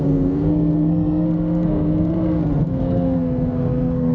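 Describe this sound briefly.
Mercury 50 hp outboard motor running hard at speed.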